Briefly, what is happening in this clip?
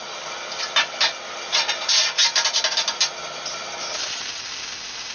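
MIG welder tacking and welding a steel box-section bracket: several short runs of steady arc sizzle. Between the welds come irregular bursts of scraping and knocking as the work is handled.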